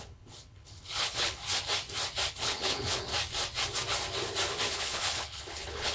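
Semogue 1305 boar-bristle shaving brush scrubbing lather over a stubbled face in quick, even strokes, about four a second, starting about a second in.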